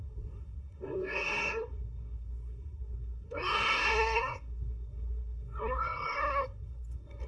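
A cat meowing three times, each a drawn-out meow of just under a second that rises at the start and then holds its pitch, about two seconds apart.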